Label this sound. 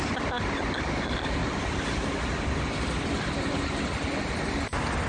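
wind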